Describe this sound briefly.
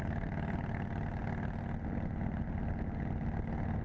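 Harley-Davidson V-twin engine running steadily as the motorcycle cruises, heard from a camera mounted on the bike.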